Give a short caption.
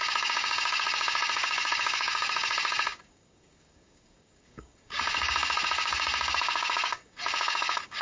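Airsoft gun firing on full auto, a rapid stream of shots in repeated bursts.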